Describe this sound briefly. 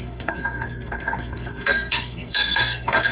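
A metal fork beating an egg in a ceramic dish, its tines clinking rapidly against the dish.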